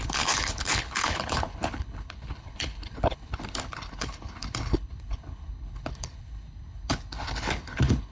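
A thin clear plastic card sleeve crinkling and crackling as a photocard is pulled out of it. The crackling is densest and loudest in the first second and a half, then comes back as scattered clicks and short rustles.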